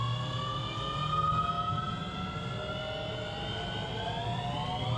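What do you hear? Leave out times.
Keio 7000 series electric train heard from on board, accelerating.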